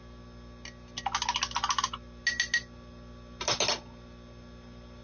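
Spoon stirring heavy cream into coffee in a glass mug: a quick run of light clinks against the glass, then a few separate clinks and a short cluster of clinks a little later.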